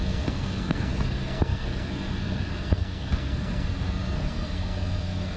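Rice combine harvester's diesel engine running steadily as the machine drives off along a dirt track, with a few sharp metallic knocks from the machine along the way.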